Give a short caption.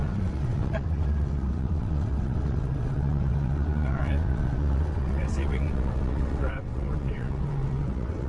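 The Snyder ST600-C's rear-mounted 600cc twin-cylinder motorcycle engine drones steadily under load, heard from inside the cabin over road noise.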